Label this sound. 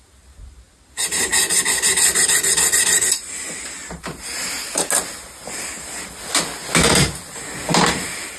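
honing paddle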